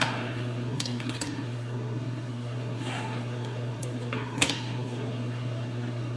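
Scattered metal clinks and taps as the heat-loosened pressure switch and fittings on an air compressor are turned and handled by hand with a wrench nearby, over a steady low hum.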